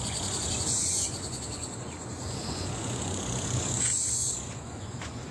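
Cicadas buzzing in high-pitched, pulsing swells, loudest near the start and again about three and a half seconds in, over steady low background noise.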